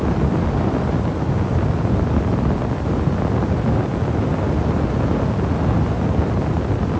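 Steady low rumble of wind buffeting the microphone, even throughout, with no distinct knocks or tool sounds standing out.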